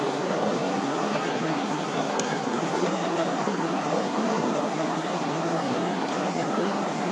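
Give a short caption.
Steady rushing of a fast-flowing creek's current.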